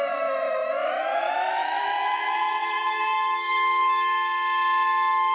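Air raid siren wailing: its pitch falls for about a second, then climbs back up and holds a steady high note.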